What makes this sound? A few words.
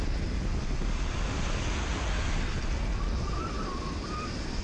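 wind noise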